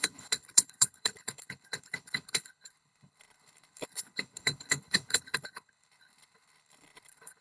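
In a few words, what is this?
hammer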